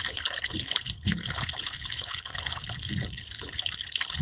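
Lemon-and-soy sashimi marinade draining off a plate in a thin stream into river water, dribbling steadily with many small splashes.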